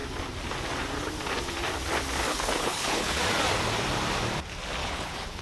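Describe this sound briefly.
Wind buffeting the microphone over shallow surf and water spray from a winch-towed board skimming the shallows.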